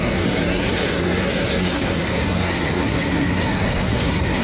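Heavy diesel engine running steadily with a low hum, and a few light metallic clicks about two seconds in.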